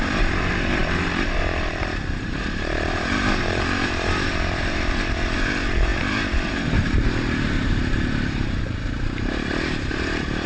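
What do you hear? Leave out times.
Dirt bike engine running under way, its revs rising and falling, with rattling from the bike over rough ground, heard through a handlebar-mounted camera.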